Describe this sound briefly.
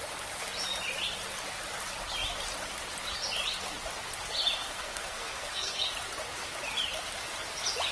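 Shallow creek water running over gravel, a steady faint rushing hiss.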